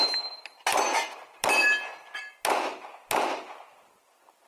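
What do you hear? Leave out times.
Pistol shots in rapid succession: about five shots in quick pairs and singles.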